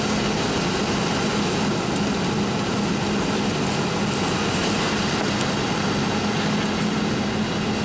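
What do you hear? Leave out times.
Steady cabin noise inside a Boeing 717-200 airliner in flight: the even rush and drone of its two Rolls-Royce BR715 turbofans, with a steady low hum.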